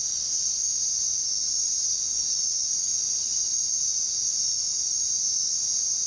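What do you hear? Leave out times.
Steady, high-pitched chorus of rainforest insects trilling without pause.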